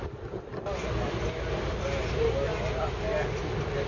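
Open-top double-decker tour bus moving along, heard from its upper deck: a steady engine and road rumble that grows fuller about a second in, with voices underneath.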